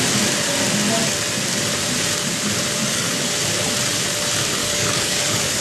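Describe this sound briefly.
N-gauge model trains running on a layout: a steady hiss of small wheels rolling on the track with a faint thin motor whine.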